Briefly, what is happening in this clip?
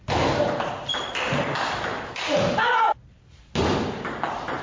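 Table tennis rallies: the ball clicking back and forth off the bats and the table in quick exchanges, broken by several short silent breaks.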